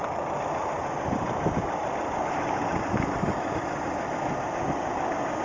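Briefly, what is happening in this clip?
Car engine idling steadily.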